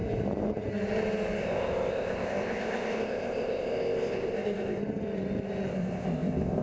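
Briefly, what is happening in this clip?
DJI F450 quadcopter's motors and propellers running in flight, a steady buzzing hum whose pitch wavers up and down as the throttle changes.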